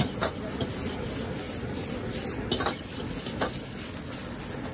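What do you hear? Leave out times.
Fried rice being stir-fried in a wok: a metal ladle scraping and stirring the rice against the wok, with a few sharp clanks of ladle on wok, over the steady roar of a high-flame gas wok burner.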